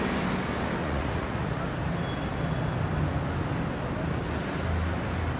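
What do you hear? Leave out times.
City street traffic: a steady rumble of passing cars and buses.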